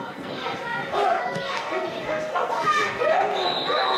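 Several voices shouting and calling out across an open football pitch during an attack on goal. A high, steady whistle tone starts near the end.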